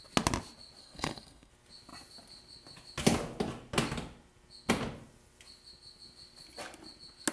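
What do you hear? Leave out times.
Irregular scraping, tapping and clicking of a tool against the plastic air filter housing and a plastic trash can lid as a mouse nest of shredded shop towel is scraped out.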